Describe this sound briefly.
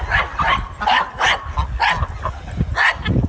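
A small dog yipping and barking again and again in short, high, irregularly spaced calls, about a dozen in all.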